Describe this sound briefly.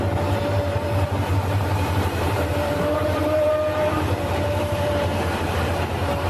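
Heavy diesel machinery running steadily: a deep engine drone with a thin whine above it that wavers slightly in pitch, from the log-loading material handler and timber truck.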